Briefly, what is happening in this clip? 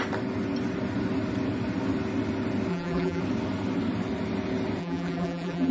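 A steady machine hum with a constant tone under an even rushing noise.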